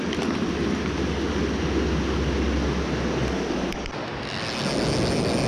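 Mountain stream water rushing steadily close to the microphone, with a couple of short clicks about three and a half seconds in.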